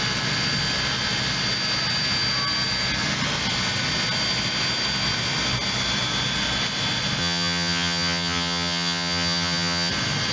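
Steady running noise of a standing locomotive: a constant hum and hiss with a thin, steady high whine over it, unbroken throughout.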